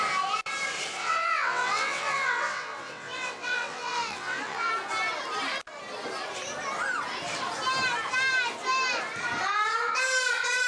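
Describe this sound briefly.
Many young children chattering and calling out at once, with two brief clicks.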